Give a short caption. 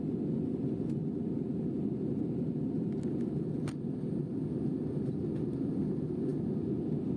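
Steady roar of an Airbus A320-214's twin CFM56-5B turbofan engines and the rushing air, heard inside the cabin after takeoff.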